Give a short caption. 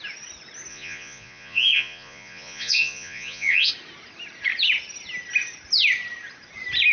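Night chorus of animal calls.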